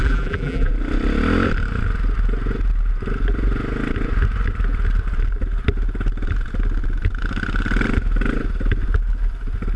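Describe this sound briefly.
Vintage enduro motorcycle's engine running hard along a rough trail, its note rising and falling with the throttle, with clatter and knocks from the bike over bumps.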